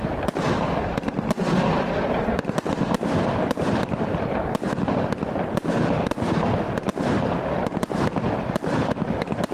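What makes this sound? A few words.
firework cake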